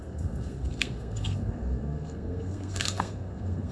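A person chewing a forkful of turkey burger close to the microphone, with a few sharp clicks about a second in and again near three seconds.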